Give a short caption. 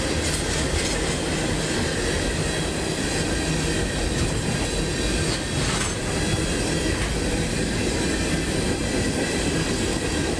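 Freight train tank cars rolling past close by: a steady rumble and rattle of steel wheels on rail, with a few sharp clicks over rail joints.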